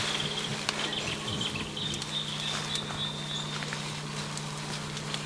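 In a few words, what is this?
gorilla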